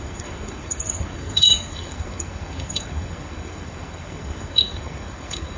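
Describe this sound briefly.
Cat toy play: faint light clicks and a few small metallic jingles as a tabby cat bats at and bites a wand toy.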